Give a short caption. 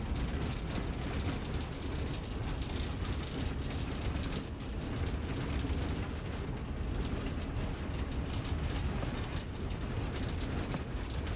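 A vehicle driving on an unpaved road, heard from inside the cabin: a steady, heavy low rumble of engine and tyres, with rattling and a few knocks from the body.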